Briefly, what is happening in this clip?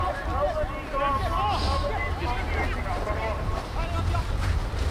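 Distant, unintelligible shouts and calls of football players across the pitch, coming in short scattered bursts. A low rumble of wind on the microphone runs underneath.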